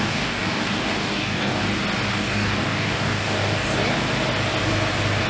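Steady low machine hum under an even hiss, unchanging throughout.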